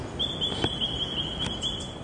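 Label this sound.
animal call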